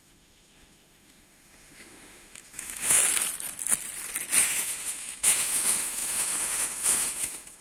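Thin plastic carrier bag crinkling and rustling as it is handled, beginning about two and a half seconds in as a run of loud crackles lasting about five seconds.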